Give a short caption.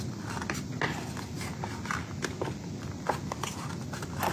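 Hands folding and creasing cardstock along its score lines: faint paper rustling with a scattering of short sharp clicks.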